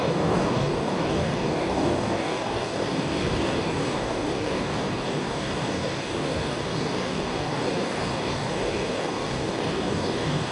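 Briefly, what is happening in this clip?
Jet fighter engines running steadily on a carrier flight deck: a constant rush of jet noise with thin high whining tones.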